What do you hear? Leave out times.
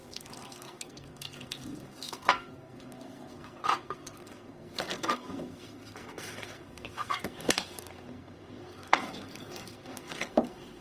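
Scattered metal clinks and light knocks as an old steel hammer head and tools are handled in a steel tray.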